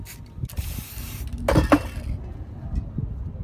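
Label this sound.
spray paint can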